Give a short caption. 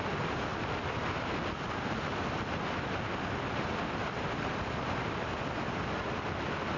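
Loud, steady rush of wind and propeller noise picked up by the onboard camera of an FPV Raptor, a small electric pusher-prop RC plane, in flight.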